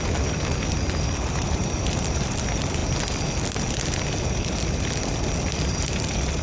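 Large bonfire of brush and branches burning: a steady rush of flame with frequent sharp crackles and pops.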